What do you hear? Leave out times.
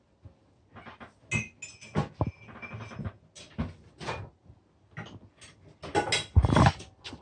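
Kitchen handling sounds: a metal spoon clinking against a glass mixing bowl and containers being knocked and set down on a steel worktop, as scattered clicks and knocks with a few louder rustling bursts.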